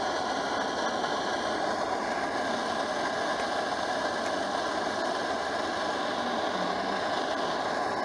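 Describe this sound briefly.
Pressurised liquid-fuel camp stove burner running steadily.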